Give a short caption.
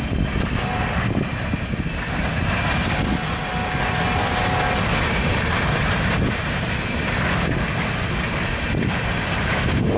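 Freight train of tank cars rolling past, a steady rumble with wheel clatter.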